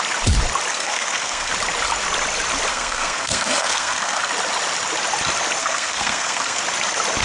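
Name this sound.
stream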